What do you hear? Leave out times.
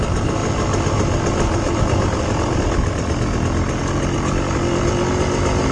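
Off-road vehicle engines, an ATV and a side-by-side UTV, coming up a dirt trail.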